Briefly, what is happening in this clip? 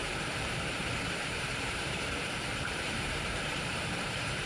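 Steady wind noise rumbling on the microphone, with a constant hiss and no distinct events.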